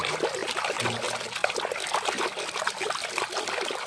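Water splashing and sloshing as a hand swishes vigorously back and forth through a plastic tub of soapy water, churning it into foam; a steady, busy stream of small splashes.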